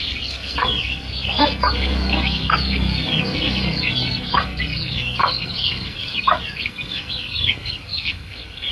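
Baby chicks peeping continuously, a fast stream of short high chirps, with a few short clucks now and then from an adult chicken.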